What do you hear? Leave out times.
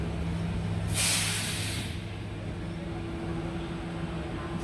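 Athens Line 1 8th-generation electric train coming to rest and standing at the platform, its onboard equipment giving a steady low hum.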